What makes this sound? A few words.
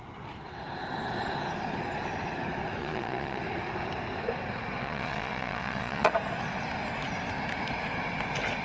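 gas stove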